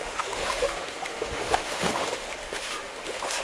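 Shallow stream water running over stones and splashing as someone wades through it, with a trout thrashing and splashing in a landing net near the end.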